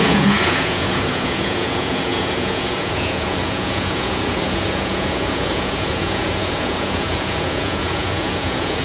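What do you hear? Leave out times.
Shower running.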